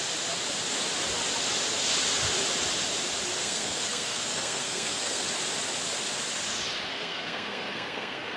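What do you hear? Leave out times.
Heavy typhoon rain pouring steadily.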